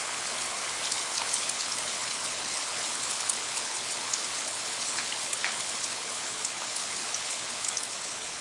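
Par-cooked potato fries frying in hot oil in an electric deep fryer: a steady sizzle dotted with many small sharp crackles and pops.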